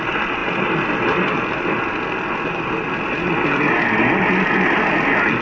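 AM radio receiver tuned to 820 kHz: a steady hiss of static with a faint broadcast voice underneath, weak reception.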